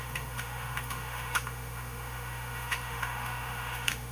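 Tin snips cutting around the rim of a steel tin can: a series of sharp, irregular metallic snips, the loudest about one and a half seconds in and near the end, over a steady low hum.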